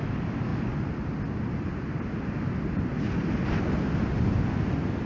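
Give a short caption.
Ocean surf breaking and washing up a beach: a steady rush of waves, with wind on the microphone.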